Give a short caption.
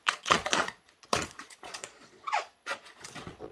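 A cardboard shipping box being cut and torn open with a box cutter: an irregular string of rips, scrapes and crinkles as tape and cardboard flaps give way.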